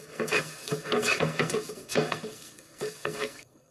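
A sponge scrubbing a ribbed non-stick aluminium grill plate in a sink of soapy water, in quick irregular strokes with light knocks of the plate against the sink. It stops suddenly near the end.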